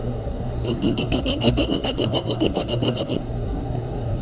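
A small steel watch pinion, held in a collet, rubbed quickly back and forth on a 400-grit diamond plate to grind its head down: a run of rasping strokes, about six a second, that starts about a second in and stops a little past halfway.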